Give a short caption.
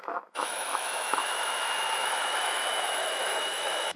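Cordless drill driving a hole saw through a thin clear plastic hood. It runs in about five bursts with short stops in between, a steady high whine over the cutting noise.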